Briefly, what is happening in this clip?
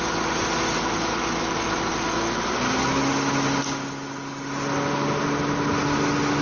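Drilling rig's engine and hydraulic drive running steadily. Its pitch shifts down and up in several steps as the rotation speed is adjusted at the control panel, with a few brief dips in level.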